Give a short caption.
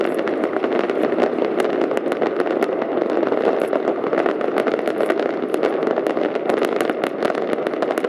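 Fireworks going off without a break: a dense, steady din with many sharp crackles running through it.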